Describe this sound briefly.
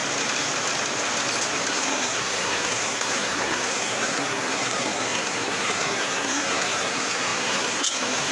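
Milking parlour machinery running: a steady hiss with a low hum underneath, from the milking machines at work on the cows.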